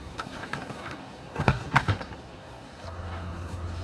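Plastic retaining clips of a Land Rover Discovery 3's front bumper side trim snapping as the trim is pried loose: a few sharp clicks and knocks about two seconds in.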